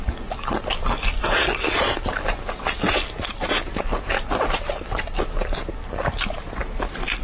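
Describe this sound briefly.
Close-miked eating of glazed ribs.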